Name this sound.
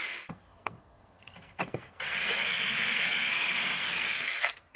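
jigsaw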